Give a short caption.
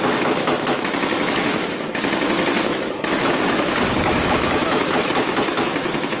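Sustained gunfire in a firefight: rapid, overlapping shots that run almost without pause.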